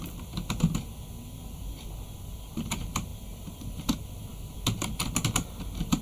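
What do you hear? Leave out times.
Computer keyboard being typed on slowly and unevenly: single key clicks and short runs of keystrokes with pauses between them, over a faint steady low hum.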